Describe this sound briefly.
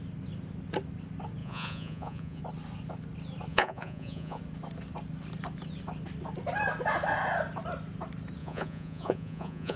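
Cleaver knocking on a wooden stump chopping block as herbs and aromatics are cut, single strikes and quick runs of chops.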